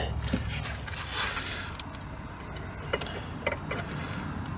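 A few faint, scattered clicks and light taps of drum-brake hardware being handled and fitted onto the brake backing plate.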